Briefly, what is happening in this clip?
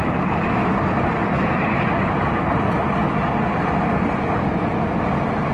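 Passenger train coaches running past on the track.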